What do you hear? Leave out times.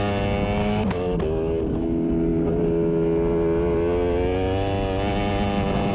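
Onboard sound of a Ducati Panigale V4 road bike's V4 engine lapping a track at speed.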